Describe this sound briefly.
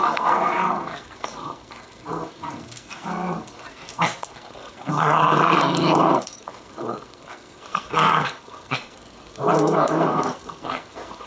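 Two dogs growling at each other in repeated bursts while they play-fight.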